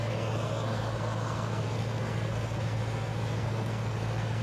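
Tractor engine idling steadily, a constant low hum with no change in speed.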